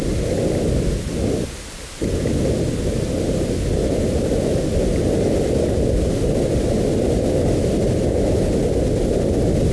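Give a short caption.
Muffled, steady rumble of wind and trail vibration on an on-board camera while a mountain bike rolls down a dirt forest trail.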